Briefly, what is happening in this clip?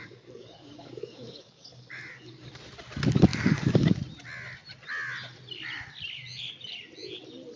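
A flock of feral rock pigeons cooing.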